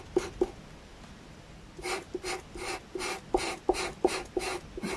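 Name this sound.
pencil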